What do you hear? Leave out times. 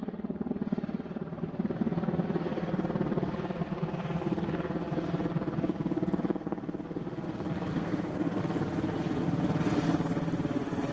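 Black Hawk helicopter flying overhead carrying a slung load, its rotors and twin turbines running steadily and loudly.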